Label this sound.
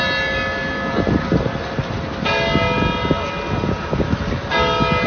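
bell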